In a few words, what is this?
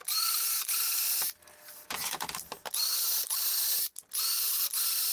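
drill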